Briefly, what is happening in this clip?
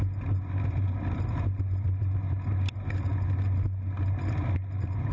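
Steady low rumble of wind and road vibration picked up by a GoPro mounted on a bicycle seat post as the bike rolls along a paved path.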